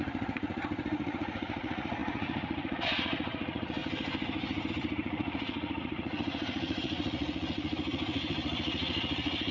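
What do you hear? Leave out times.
Homemade engine-driven circular sawmill running steadily while its large blade cuts coconut-palm logs lengthwise. There are several stretches of louder, higher-pitched cutting noise as the wood is fed into the blade.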